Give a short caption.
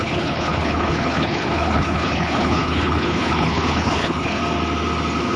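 Crawler-track rice combine harvester running: a steady engine drone with a constant high whine from the machine over it.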